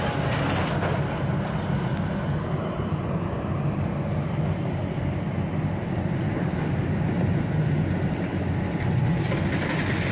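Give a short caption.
Heavy tracked demolition excavators running steadily while they crush and pull down concrete and steel, with grinding and crunching of debris over the engine noise and a few sharp impacts.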